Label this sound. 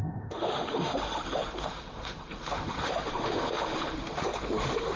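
fish splashing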